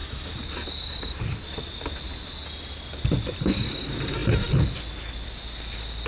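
Goat hooves knocking and scraping on a wooden doghouse roof: a cluster of dull thumps in the middle, the loudest as a goat shifts or jumps down. Insects trill steadily and high in the background.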